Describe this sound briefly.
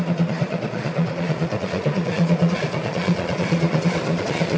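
A 750 mm narrow-gauge steam locomotive, 99 1762, working a train with a steady rhythmic chuff.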